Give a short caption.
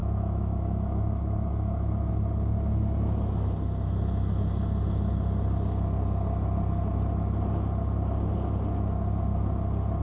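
Mud Buddy Sport V 44 hp surface-drive mud motor running steadily at speed, driving a jon boat across open water.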